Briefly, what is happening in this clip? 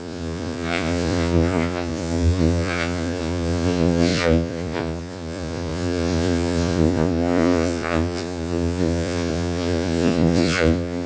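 Polar industrial paper guillotine cutter at work: a steady machine hiss and hum with irregular sharp knocks and thuds as paper stacks are handled against the steel table and cut by the blade.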